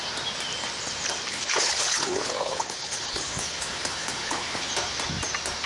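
Steady lakeside outdoor ambience with a single splash in the lake water about one and a half seconds in, followed by a short sliding call.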